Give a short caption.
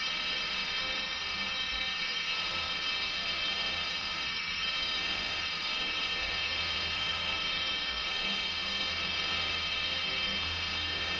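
Steady electrical hum with a cluster of high, steady whining tones, unchanging throughout, from a sewer inspection camera system's recording.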